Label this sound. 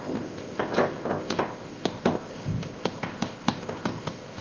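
clicking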